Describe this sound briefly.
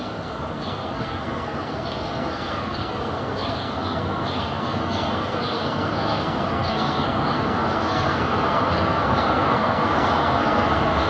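Tram approaching on street rails.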